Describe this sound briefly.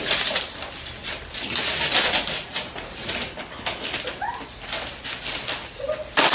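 Puppy giving a few short, high squeaks or whimpers amid clicks and scuffling of puppies moving about.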